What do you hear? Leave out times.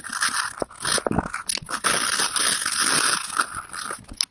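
A brush pen gives a few light ticks on paper.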